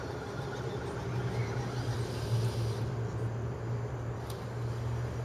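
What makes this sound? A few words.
traffic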